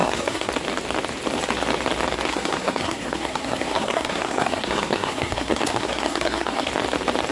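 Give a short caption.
Heavy rain pouring down, a steady dense patter of countless drop hits.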